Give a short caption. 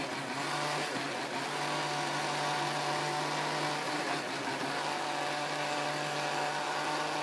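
Electric countertop blender running steadily, its motor humming as it purées green vegetables and red peppers in liquid.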